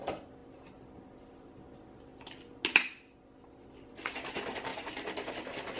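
Plastic shaker cup being closed and shaken: light handling clicks, one sharp snap of the lid about two and a half seconds in, then rapid steady shaking from a little after three and a half seconds in, mixing a scoop of greens powder drink.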